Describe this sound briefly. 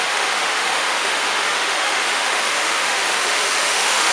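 Steady rain falling on grass and leaves, an even hiss.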